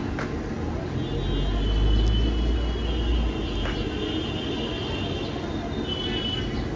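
Busy street traffic. A heavy vehicle's engine rumbles low and swells about one and a half seconds in, while a high-pitched squeal, like brakes or metal wheels, holds over it for several seconds.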